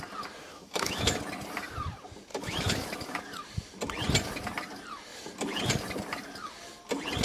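Recoil starter on an Atco Balmoral 20S cylinder mower's Tecumseh engine pulled six times in steady succession, about one pull every second and a half, the engine turning over without firing. It is on choke with plenty of throttle and still won't start, which the owner suspects is a fuel delivery issue.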